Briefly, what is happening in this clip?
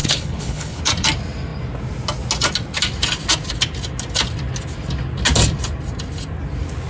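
A sliding patio screen door being handled and set on its track.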